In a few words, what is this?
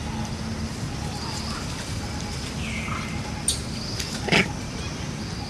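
animal call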